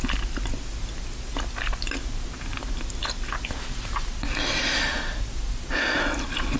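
A person chewing food close to the microphone, with scattered soft wet mouth clicks. Two longer breaths come about four and a half and six seconds in.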